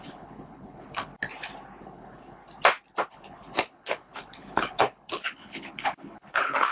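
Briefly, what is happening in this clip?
Sticky slime packed with small foam beads being squeezed, poked and stretched by hand, giving a run of crackling clicks and wet, sticky pops.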